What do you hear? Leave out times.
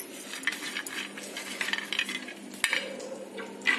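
Raw peanuts being picked off a steel plate and dropped into a pan for roasting: irregular light clinks and taps on metal, over a steady low hum.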